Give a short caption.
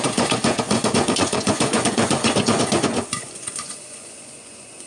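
Popcorn kernels popping in hot butter under the glass lid of a stainless pot on the stove: irregular sharp pops that come thicker as the batch gets going.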